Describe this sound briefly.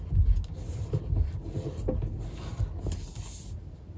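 A sheet of origami paper being folded by hand: rustling and sliding as it is turned and creased, with a few sharp clicks.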